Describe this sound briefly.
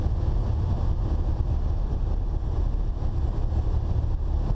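Cessna 172SP's four-cylinder Lycoming engine and propeller running steadily, heard from inside the cabin.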